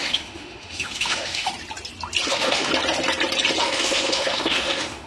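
Kitchen tap running a gentle stream over a crab shell held in the hand, the water splashing into a plastic basin in the sink. The flow sounds softer at first with small taps and drips, grows steadier and louder about two and a half seconds in, then fades just before the end.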